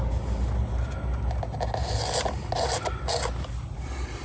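Small objects being handled by hand: rustling and scraping, with a few short crinkles between about two and three and a half seconds in, over a low steady hum.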